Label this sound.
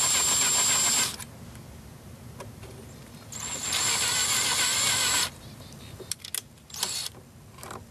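cordless drill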